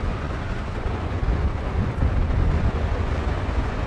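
Low, steady outdoor rumble of city street background noise, with no distinct events.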